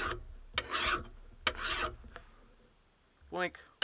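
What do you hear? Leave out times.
Flat hand file rasping across the edges of a metal anvil block held in a vise, deburring it in quick back-and-forth strokes.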